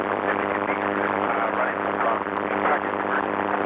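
Loud, steady radio static with a low hum, a faint voice barely coming through it: the amateur radio downlink from the International Space Station with a weak signal.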